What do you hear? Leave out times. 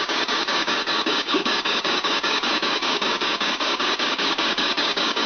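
Spirit box radio sweeping through stations.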